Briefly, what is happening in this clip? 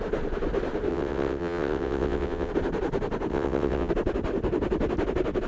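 Fingertips scratching and rubbing the foam covers of a pair of microphones, heard right at the microphones. A few separate strokes come first.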